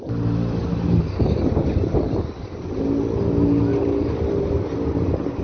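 A motor vehicle's engine running as it approaches, its hum sitting lower in the first second and higher from about three seconds in.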